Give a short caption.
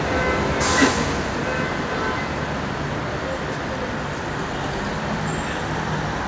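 Steady road traffic noise along a city street.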